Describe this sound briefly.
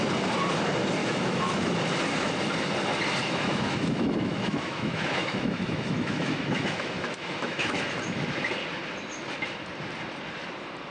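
A train passing on the line, wheels clattering over the rail joints.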